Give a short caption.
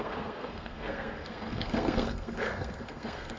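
Specialized Rockhopper mountain bike ridden along a dirt trail.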